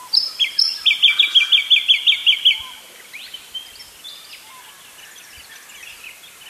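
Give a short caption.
Jacky Winter singing: three loud phrases, each opening with a short high note and running into a quick string of about a dozen repeated notes. Other birds call faintly between the phrases.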